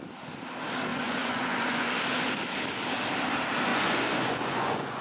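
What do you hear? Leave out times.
Combine harvester running while harvesting corn.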